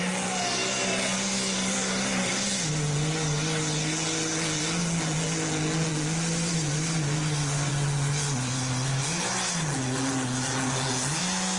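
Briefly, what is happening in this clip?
Dodge Ram pickup's Cummins diesel at full throttle, pulling a weight-transfer sled under heavy load, running in the 2.6-inch-turbo class.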